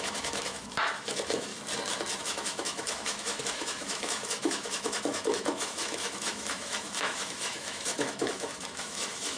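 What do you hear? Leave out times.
Shaving brush swirled rapidly over a tub of hard Haslinger sage shaving soap, loading the bristles with soap: a steady scratchy brushing with a few sharper clicks.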